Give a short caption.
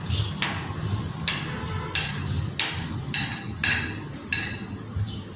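A steel spoon scraping and clinking against a glass bowl as roasted flattened rice (aval) is tipped out into a steel mixer-grinder jar.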